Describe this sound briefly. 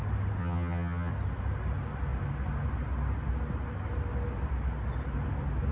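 Wind buffeting the microphone outdoors: a steady low rumble with a hiss above it, plus a few faint clicks.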